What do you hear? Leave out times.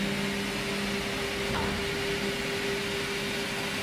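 Sawmill debarker liner, a small electric-motor-driven circular blade, cutting a groove through a log's bark ahead of the band saw: a steady rasping cut over a low motor hum. The scored line clears the bark from the band saw's path.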